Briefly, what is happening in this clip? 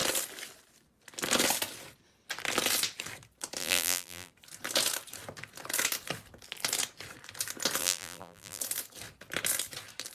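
Hands squeezing, pressing and kneading clear slime.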